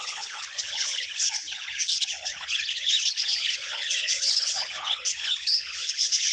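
Flock of budgerigars chattering: a dense, continuous mass of short high chirps and squawks.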